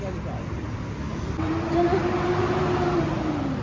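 A road vehicle passing close by. Its engine hum and tyre noise swell about halfway through, then fade near the end, over steady street traffic.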